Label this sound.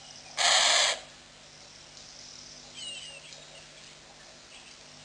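bird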